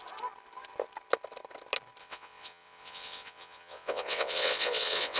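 Papery onion skin rustling faintly as an onion is peeled, then, from about four seconds in, a kitchen knife slicing through the onion onto a bamboo cutting board in a quick run of crisp cuts.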